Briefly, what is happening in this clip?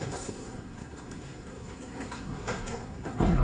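A clothes hanger and closet fittings being handled.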